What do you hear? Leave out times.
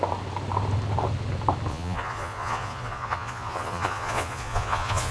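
Toyota Land Cruiser Prado SUV rolling slowly over gravel.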